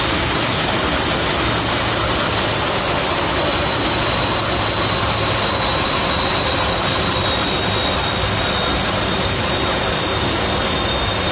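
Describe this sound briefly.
Lockheed C-5M Super Galaxy's four turbofan engines running as the big jet taxis past: a steady rushing jet noise with high whining tones that slowly fall in pitch, fading gradually as it moves away.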